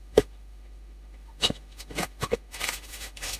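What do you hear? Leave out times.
Aluminium foil crinkling and tearing as it is peeled off a block of fondant, after a few light clicks and taps.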